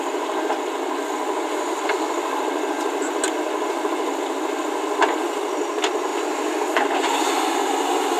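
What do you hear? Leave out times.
Diesel engine of a JCB 3DX backhoe loader running steadily as it works.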